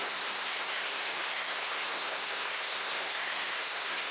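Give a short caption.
Artificial rock waterfall splashing into a pond.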